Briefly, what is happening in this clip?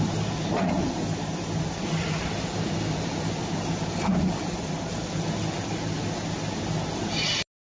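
Veneer clipper running with a steady machine hum.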